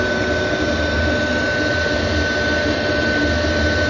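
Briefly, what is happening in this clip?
Anycubic Kobra 3 3D printer running in silent mode while laying down the first layer: a steady whir of its fans and stepper motors with a constant high tone.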